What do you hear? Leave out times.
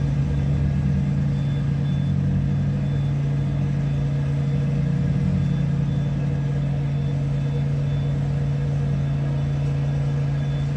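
An engine running steadily with a deep, even hum, with a faint high beep sounding on and off over it.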